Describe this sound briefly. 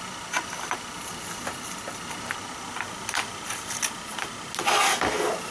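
Small craft-kit parts, thin wooden strips and ring magnets, set down one by one on a tabletop: scattered light clacks and knocks at uneven intervals, with a few short scraping rustles.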